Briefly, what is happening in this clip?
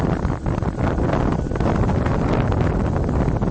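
Wind buffeting a phone's microphone on a moving motorcycle, a loud, fluctuating rush with the ride's vehicle noise underneath.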